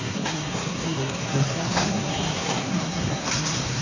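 Small kiddie ride train running along its track, a steady low hum with a few sharp clicks.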